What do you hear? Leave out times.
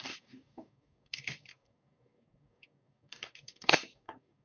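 Hands handling and opening cardboard trading-card boxes on a glass table.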